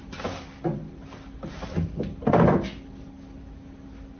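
Boilie-rolling table: the grooved plastic top plate pushed back and forth over the ridged base, giving a run of short sliding, knocking clatters, the loudest about two and a half seconds in. It is rolling a sausage of too-dry boilie paste into balls.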